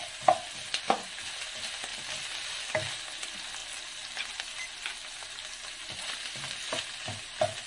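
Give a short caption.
Sliced onions sizzling in hot oil in a non-stick pan, loudest just after they go in and easing off slowly.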